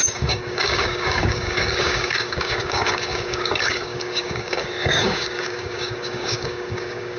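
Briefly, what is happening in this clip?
Newspaper rustling and crinkling as gloved hands press and smooth dampened sheets over a crumpled-paper form, in quick irregular strokes.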